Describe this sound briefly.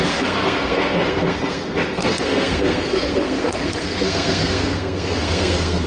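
Metra commuter train running, heard from inside the passenger coach: steady wheel-and-rail rumble that swells unevenly, with a few sharp clicks.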